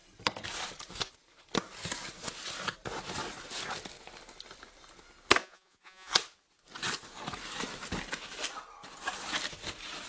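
Brown packing paper crumpling and crinkling as a delivered package is unpacked by hand, with a few sharp knocks, the loudest about halfway through.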